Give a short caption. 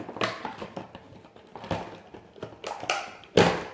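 Plastic packaging tray being handled and worked open: irregular clicks, taps and crinkles of stiff plastic, some sharp and loud. A faint steady hum runs underneath.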